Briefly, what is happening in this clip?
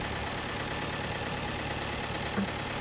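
Nissan Figaro's 1.0-litre turbocharged four-cylinder engine idling steadily, heard close up over the open engine bay.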